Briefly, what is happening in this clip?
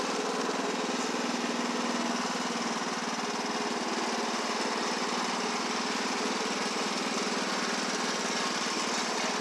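Wheel Horse 314-8 garden tractor's engine running steadily at a constant speed while the tractor is driven along.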